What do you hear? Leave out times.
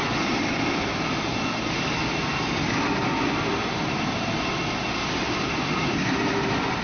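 Large engine lathe turning a hardened steel ring at low speed with a carbide-tipped tool.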